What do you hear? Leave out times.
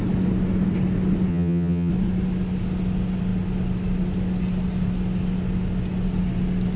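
Steady cabin noise aboard a Boeing 787-9 airliner.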